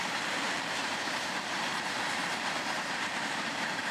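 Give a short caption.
Two EMD diesel road locomotives, an SD70ACe and an SD70M, passing at the head of a freight train with a steady engine drone.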